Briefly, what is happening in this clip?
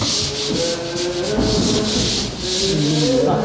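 A long-handled drywall finishing tool rubbing and scraping across drywall in quick repeated strokes, a continuous gritty hiss as joint compound is worked over the board.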